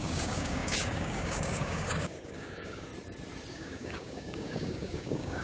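Wind buffeting the phone's microphone, a low rumble that drops away suddenly about two seconds in.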